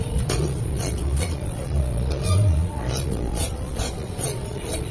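Tailor's scissors snipping through cotton blouse fabric: a run of faint, crisp snips, about two a second.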